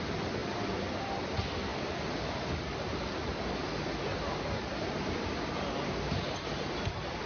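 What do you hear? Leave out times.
Steady rushing noise of a sports hall during a volleyball rally.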